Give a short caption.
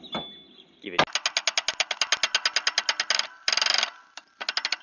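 Ratchet wrench clicking while backing rusty bolts out of an electric golf-cart drive motor.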